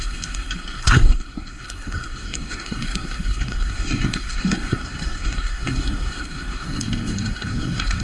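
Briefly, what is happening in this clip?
Band-powered speargun firing underwater.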